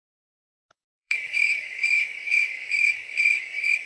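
Silence, then about one and a half seconds in, insect chirping starts: a steady high trill that pulses about twice a second.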